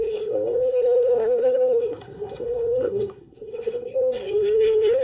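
Spotted dove cooing: a phrase of low coos stepping up and down in pitch, with one long held coo from about half a second in, and a new cooing phrase starting near the end.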